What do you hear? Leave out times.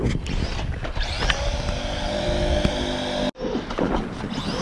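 Traxxas Maxx RC truck's brushless electric motor whining in rising sweeps as it is throttled, over a steady low rumble.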